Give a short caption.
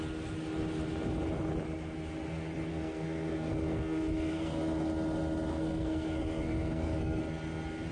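1982 Evinrude 15 hp two-cylinder two-stroke outboard motor running at about quarter throttle, a steady drone that holds the same pitch throughout as it pushes an inflatable dinghy across the water.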